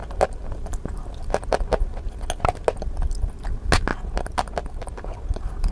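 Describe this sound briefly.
A person biting and chewing chunks of dry clay dipped in wet clay paste, close to the microphone: a dense, irregular run of sharp crunches and cracks.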